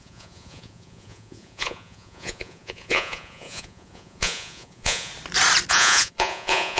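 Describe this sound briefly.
Short bursts of a handheld power tool working the connecting-rod cap bolts of a VR30DDTT V6 short block, broken up by sharp metallic clicks and clanks as parts are handled.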